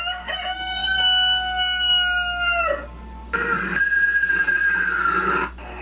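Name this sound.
rooster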